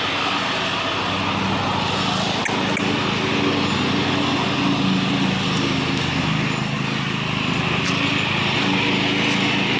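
A steady low engine-like drone with an even hum, from a motor running somewhere off-picture. Two sharp clicks about a third of a second apart cut in about two and a half seconds in, with a fainter single click later.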